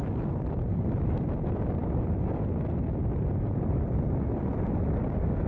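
Wind buffeting the microphone: a steady, loud rumble of noise with no clear tone.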